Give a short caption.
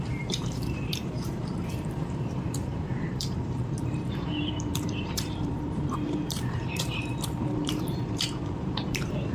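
Close-up eating sounds of a person chewing rice and chicken curry eaten by hand: many short wet mouth clicks and smacks, scattered irregularly over a faint steady low hum.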